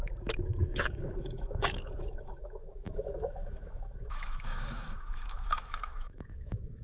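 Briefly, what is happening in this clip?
Underwater sound from a submerged camera while snorkelling.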